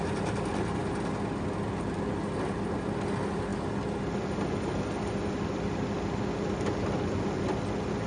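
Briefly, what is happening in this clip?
A maize silage harvester's engine and chopper running steadily under load: a constant heavy hum with a low and a higher steady tone.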